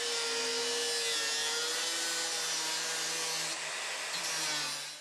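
Angle grinder grinding off the bottom edge of a steel car roof skin: a steady motor whine under the high hiss of the disc on the metal, which cuts off suddenly near the end.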